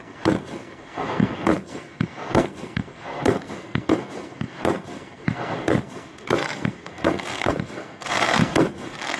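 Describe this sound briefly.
Aerial fireworks bursting in rapid succession.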